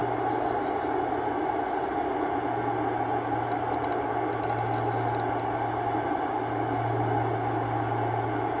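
Gas-fired model steam boiler and Stuart Score steam engine running: a steady rushing noise with a low hum that swells and fades in stretches.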